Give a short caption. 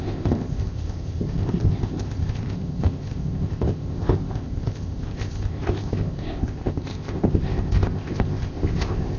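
A 4x4's engine runs low and steady at crawling speed on a rough dirt trail, heard from inside the cab, with scattered clicks and knocks throughout.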